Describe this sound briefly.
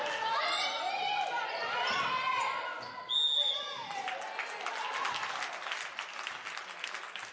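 Basketball game in a reverberant sports hall: the ball bouncing on the hardwood floor amid players' and spectators' calls and shouts.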